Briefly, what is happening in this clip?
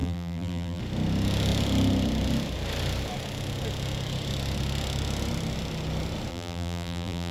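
A small boat's engine running steadily as the boat moves along, its pitch rising and falling a little a few times.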